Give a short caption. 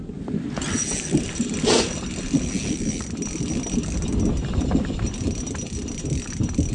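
Spinning reel being cranked, its gears ticking, while a fish is reeled up through the ice.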